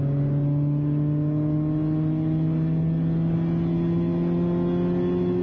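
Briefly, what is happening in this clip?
Car engine at full throttle heard from inside the cabin, its pitch rising steadily.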